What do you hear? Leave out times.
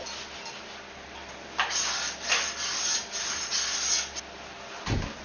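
A thin plastic laminate sheet scraping and rubbing in repeated short rasps as it is handled and worked along its edge, with a few sharp knocks as it or the board is set down.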